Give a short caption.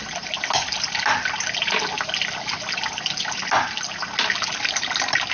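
A steady high insect trill with a few scattered clicks.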